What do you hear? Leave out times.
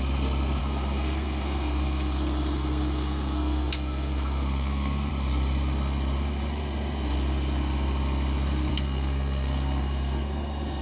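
SANY SY75C excavator's diesel engine running steadily while it digs, a constant low drone.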